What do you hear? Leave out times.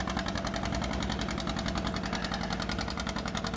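Antique John Deere two-cylinder tractor engine running hard under load as it drags a weight-transfer sled, a steady rapid pulse of exhaust beats.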